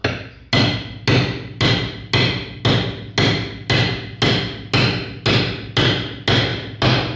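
Hand hammer striking the top of a metal rod held upright in a bench vise, driving it into a cylindrical fitting. About fifteen steady blows, roughly two a second, each with a short metallic ring.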